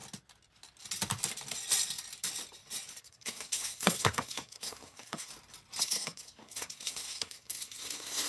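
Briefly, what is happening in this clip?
Disposable plastic spoons crackling, snapping and clattering as they are trodden on and crushed underfoot, in stretches of dense clicking with a few brief pauses.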